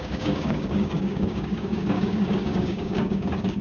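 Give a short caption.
Small electric turnip chopper running steadily, cutting turnips into shreds.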